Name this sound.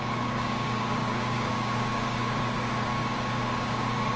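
torch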